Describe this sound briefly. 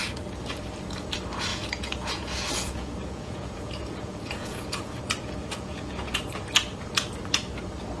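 Wooden chopsticks clicking and scraping against a ceramic rice bowl as rice is shoveled into the mouth, with some chewing. Many quick, irregular clicks throughout, broken by a few short scrapes.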